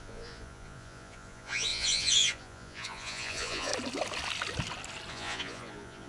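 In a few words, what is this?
fishing reel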